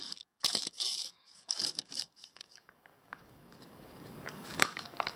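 Pedigree wet dog food pouch crinkling and rustling as it is bent and squeezed, with a sharp click at the very start. Near the end the lamb chunks are pressed out into the dog bowl with a quick run of small wet clicks.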